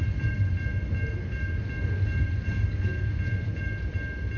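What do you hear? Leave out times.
Container freight wagons rolling past at a steady speed: a low rumble of wheels on rail with faint scattered clicks, over a steady high ringing tone that keeps the same pitch.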